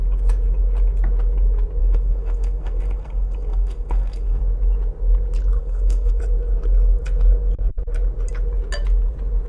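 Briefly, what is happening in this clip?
Close-miked eating sounds: a man chewing and biting instant noodles and rye bread, with many small mouth clicks and smacks, over a steady low hum.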